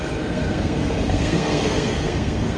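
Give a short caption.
Freight train cars rolling past at close range: a steady heavy rumble with the wheels clacking over the rail joints.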